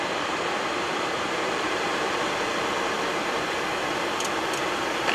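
Steady hiss and hum of a Boeing 737-800 flight deck, its CFM56 engines running at low power with the air conditioning blowing. There are a couple of faint clicks near the end.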